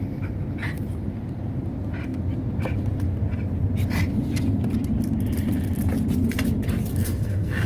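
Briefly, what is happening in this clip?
Yorkshire terrier panting while it plays, with scattered light taps and clicks of its chase after a balloon across wooden steps, over a steady low rumble.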